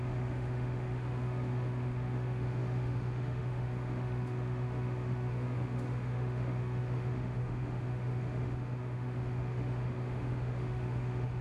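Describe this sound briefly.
An engine running steadily at a constant speed: an even, unchanging low drone.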